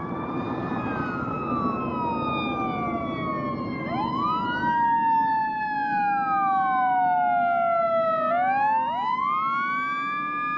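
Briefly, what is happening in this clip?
Fire engine running under emergency with two sirens together.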